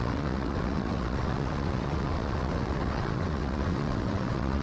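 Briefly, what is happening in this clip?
Bautek Pico L ultralight trike in flight: the steady drone of its engine and pusher propeller under a loud rush of airflow over the microphone.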